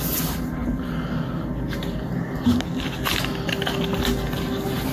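A small cardboard box being opened by hand, with a few light clicks and taps from the packaging in the second half.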